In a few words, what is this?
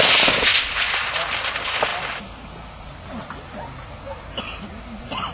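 rifle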